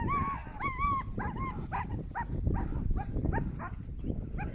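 German shepherd-type dog barking excitedly during protection training: two longer rising-and-falling calls at the start, then a run of short barks about three a second.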